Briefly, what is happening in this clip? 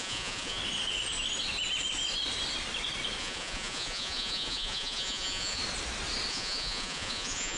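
Several small birds chirping and singing, with short high chirps, quick rising and falling whistles and rapid trills overlapping and coming and going over a steady background hiss.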